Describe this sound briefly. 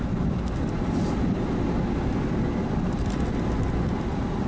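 Suzuki Jimny Sierra being driven: engine and road noise.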